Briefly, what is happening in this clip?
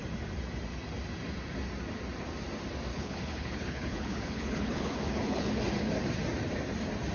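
Norfolk Southern freight train passing close by: its diesel locomotives drone while a bell rings steadily.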